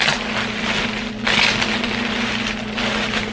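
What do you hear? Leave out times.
Clear plastic bag crinkling and rustling in irregular bursts as it is handled and pulled off a leather tote. A steady low hum from a baby rocker's motor runs underneath.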